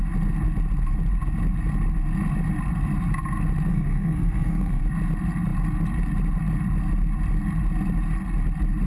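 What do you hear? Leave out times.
Wind buffeting the microphone of an action camera on a moving road bike.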